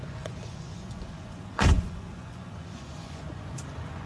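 A car door shutting: one heavy, short thump a little under two seconds in, over a steady low hum.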